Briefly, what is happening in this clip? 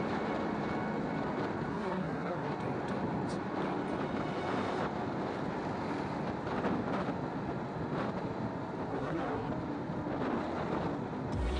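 Honda RS125 motorcycle engine running at cruising speed, mixed with heavy wind and road noise on the action camera's microphone.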